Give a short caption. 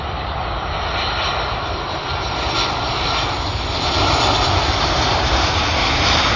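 Jet airliner's engines, a steady rumbling roar with a hiss on top.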